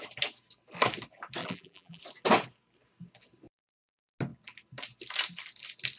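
Wrapper of a trading-card pack crinkling and tearing as it is handled and ripped open, in a run of short crackling rustles, with a brief pause about two-thirds of the way through before a denser burst of crinkling.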